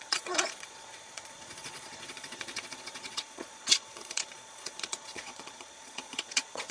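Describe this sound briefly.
Handling noise from taking a laptop apart: irregular clicks, taps and knocks of its plastic case, small parts and tools.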